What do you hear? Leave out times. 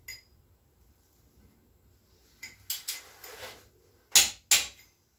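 Metal hand tools clinking and knocking on an engine-building bench: a few light clicks.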